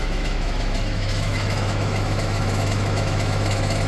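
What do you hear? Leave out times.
John Deere 4255 tractor's six-cylinder diesel running steadily under load while pulling a PTO-driven John Deere 435 round baler that is picking up hay, heard from inside the cab.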